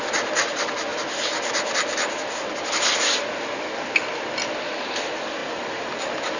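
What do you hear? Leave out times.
Pencil lead scratching on paper in runs of quick, short sketching strokes.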